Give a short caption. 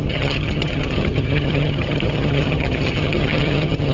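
Wind buffeting the microphone of a bike-mounted action camera on a fast mountain-bike descent over a loose, stony trail, with the bike rattling and knocking over the rocks.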